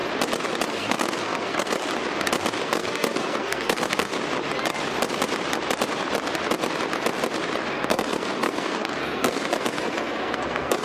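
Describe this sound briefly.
Fireworks display.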